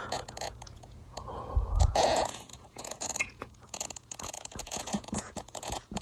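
Handling noise from a phone held close to the face: irregular scratching and crackling against the microphone, with a louder rub and a low thump about two seconds in.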